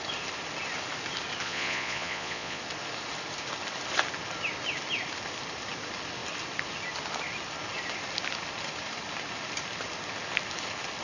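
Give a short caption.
Steady outdoor hiss like light rain, with short high chirps of birds now and then and a few sharp clicks.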